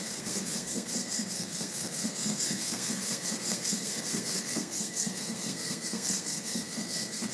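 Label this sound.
robot servos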